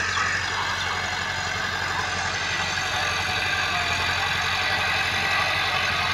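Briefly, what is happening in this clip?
Massey Ferguson 385 tractor's diesel engine running steadily under load as it pulls a cultivator through ploughed soil.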